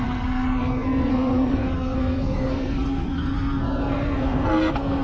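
Vehicle driving on the road: a steady engine and road drone with a constant hum, and a brief higher tone about four and a half seconds in.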